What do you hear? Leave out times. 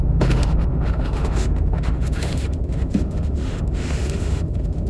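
Steady low rumble with scattered light clicks and scrapes.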